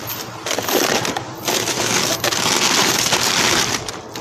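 Plastic bags and rubbish rustling and crinkling as they are rummaged through by hand, with a sharp knock about a second in.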